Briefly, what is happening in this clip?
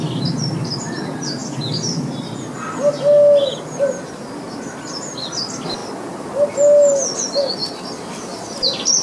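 Woodland birdsong.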